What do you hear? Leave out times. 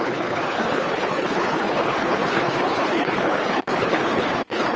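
Shallow stream rushing and splashing over moss-covered rocks in small rapids.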